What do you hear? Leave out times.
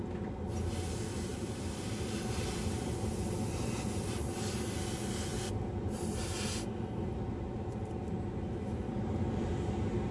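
Airbrush hissing in spurts as it sprays paint.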